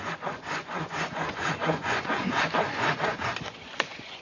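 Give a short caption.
Silky Gomboy folding pruning saw, lashed to the top of a wooden hiking staff, cutting through a small overhead tree branch in rapid back-and-forth rasping strokes.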